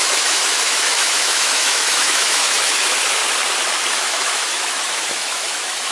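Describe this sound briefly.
A mountain stream rushing over rocks in small cascades.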